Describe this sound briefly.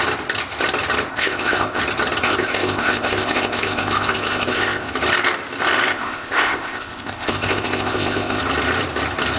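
1968 Ford Mustang Fastback V8 running loud with its exhaust cutouts open, so the exhaust bypasses the mufflers.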